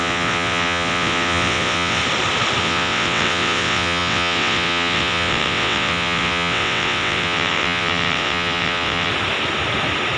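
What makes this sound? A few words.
stream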